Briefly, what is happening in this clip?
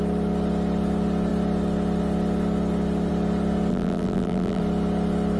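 Yamaha EF2000iS inverter generator's single-cylinder four-stroke engine, converted to run on propane, running steadily during tuning of its demand regulator.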